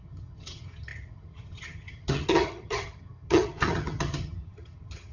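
Two eggs cracked against a mixing bowl: two sharp knocks about a second apart, each followed by a short wet tail as the egg drops in, with a few lighter kitchen clicks around them.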